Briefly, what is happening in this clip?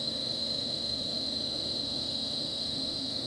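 Toshiba VT130G9U4330 30 HP transistor inverter (industrial motor drive) running on test, a steady high whine over a running hum.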